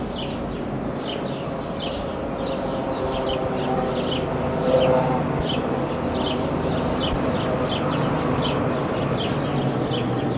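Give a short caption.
Outdoor animal chirping.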